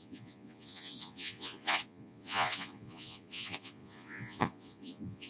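Trading cards and plastic card sleeves handled on a tabletop: light, scattered rustling and scraping with a few sharp clicks.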